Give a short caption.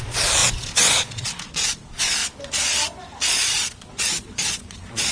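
Repeated hissing bursts of paint being sprayed onto a bicycle frame. The first bursts are louder and longer, from a compressed-air spray gun laying on epoxy primer.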